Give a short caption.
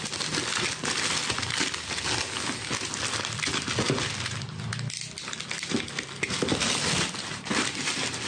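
Plastic courier mailer bag crinkling and crackling as it is cut with scissors and pulled open to get the shoebox out.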